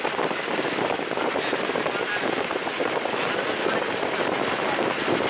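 Dense, continuous crackling and rustling of leafy branches and twigs brushing close past the microphone as it pushes through thick scrub.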